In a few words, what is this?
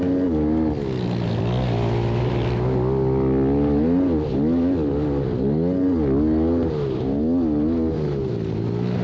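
motorcycle engine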